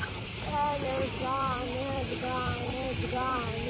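Indistinct voices talking at a distance, over a steady high-pitched drone of cicadas.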